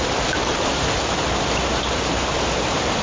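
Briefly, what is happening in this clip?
Steady light rain, an even hiss with a few faint drop ticks now and then.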